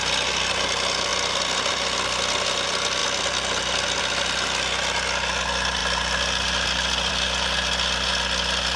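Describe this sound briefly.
Small Ryobi generator engine, converted to run on propane through a GEET fuel processor, idling steadily.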